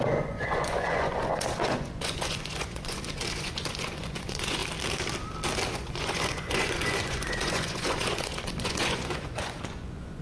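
Packaging crinkling and rustling as it is handled and unwrapped, in irregular crackles. Two sharp clicks come at the very start, and the crinkling stops near the end.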